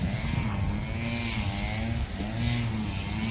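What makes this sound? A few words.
engine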